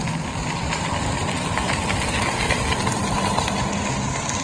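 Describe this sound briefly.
Steady outdoor background noise with a low rumble and faint crackling, typical of wind on the microphone; no call or wingbeat stands out.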